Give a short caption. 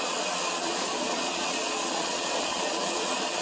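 Sawmill saw running steadily: a continuous, unbroken whirring noise.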